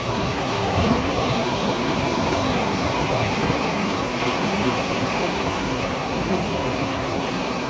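Steady rushing of ocean surf and wind, getting a little louder about half a second in.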